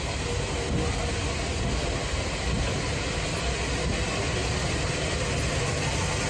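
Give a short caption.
Bulleid West Country class steam locomotive 34092 and its tender running past along a station platform: a steady rumble and hiss.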